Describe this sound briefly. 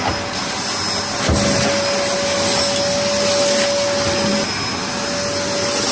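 Dyson DC02 cylinder vacuum cleaner running steadily while its floor head is pushed back and forth over a grit-covered carpet, sucking up the debris. A steady whine comes and goes, and there are a few short knocks of the head against the floor.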